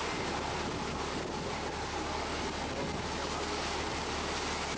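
A ship's engine running steadily with a constant low hum, under the noise of choppy sea water churning against the hull and pier, with wind on the microphone.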